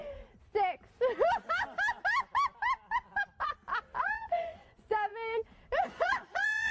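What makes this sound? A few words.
laughter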